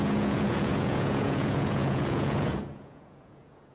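Goalkeeper CIWS's GAU-8/A Avenger 30 mm seven-barrel rotary cannon firing one long, steady burst that stops about two and a half seconds in and then fades away.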